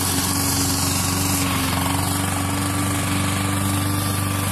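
Petrol walk-behind rotary lawn mower running steadily at a constant throttle as it is pushed across grass, cutting the lawn.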